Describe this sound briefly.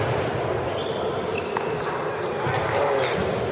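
Table tennis balls clicking sharply and irregularly off paddles and tables, several at once from more than one table, some with a brief ringing ping, over a background of chatter.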